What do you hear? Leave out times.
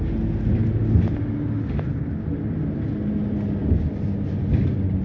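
Inside a NefAZ-5299 city bus under way: a steady engine and drivetrain hum with road noise, broken by a few sharp rattles or knocks from the bus body.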